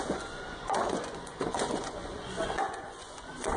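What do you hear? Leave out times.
Forearms and hands knocking against the wooden arms of a Wing Chun wooden dummy (mook jong).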